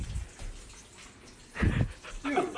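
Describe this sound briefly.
Water from a kitchen tap splashing into a stainless steel sink.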